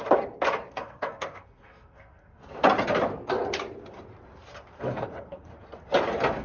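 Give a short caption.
A wrench working loose the last bolt of a Toyota FJ60 front fender.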